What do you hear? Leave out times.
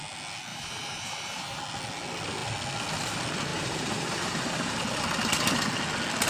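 Passing road traffic.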